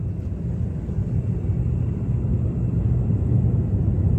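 Pair of budget USB-powered variable-speed cabinet cooling fans running on low: a steady low drone, more of an air whoosh than a high-speed whine.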